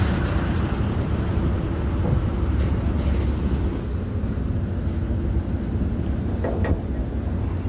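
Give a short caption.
Diesel truck engine idling with a steady low rumble.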